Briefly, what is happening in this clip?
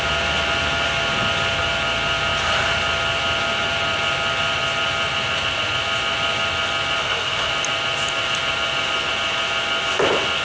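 Steady background hum and hiss of the recording with several faint steady tones underneath, the typical electrical and fan noise of a computer setup picked up by the microphone.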